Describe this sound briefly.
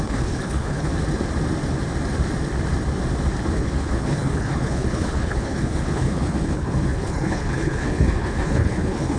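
Wind blowing across the microphone: a steady low rushing noise with no break.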